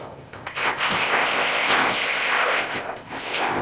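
Brown kraft paper being pulled off a roll: a rustling paper noise that starts just under a second in and lasts about two and a half seconds.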